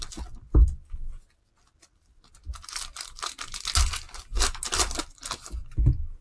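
Cellophane wrappers of trading-card cello packs being torn open and crinkled by gloved hands, in two spells of crackling with a pause between. Two soft thumps, about half a second in and near the end.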